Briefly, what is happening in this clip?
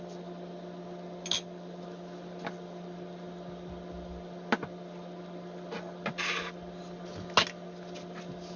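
Scattered light clicks, taps and rubbing from handling a can of wood stain, its stir stick, a sheet of paper and a stain pad while wiping stain onto a wooden walking stick, over a steady low hum. A handful of sharp knocks stand out.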